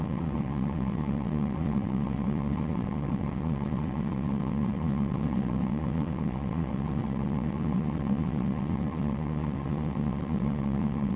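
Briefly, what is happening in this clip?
Heard from inside a 2011 NABI 40-SFW transit bus: its Cummins ISL9 inline-six diesel engine runs with a steady, unchanging hum.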